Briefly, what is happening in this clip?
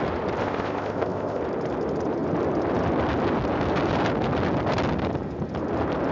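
Wind buffeting the microphone over the steady running of a small wooden boat under power.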